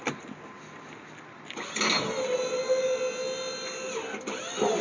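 Boss snow plow's electric-hydraulic pump motor kicking in with a clunk about one and a half seconds in and running with a steady whine as the plow blade is worked up or down from the controller; its pitch shifts near the end.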